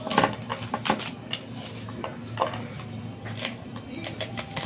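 A large knife shaving kernels off a cob of white glutinous corn: short, irregular scraping cuts, roughly one a second.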